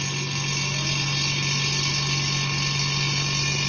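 Refrigerant vacuum pump running with a steady, even hum while it evacuates a car's air-conditioning system through a manifold gauge set.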